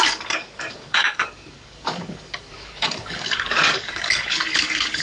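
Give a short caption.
Water running from a tap into a sink.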